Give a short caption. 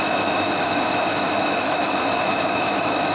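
Steady hum and hiss from an idling safari vehicle engine.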